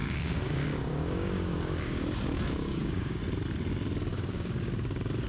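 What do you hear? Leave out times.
Trail motorcycle engine running hard, its revs rising and falling continuously as it is ridden.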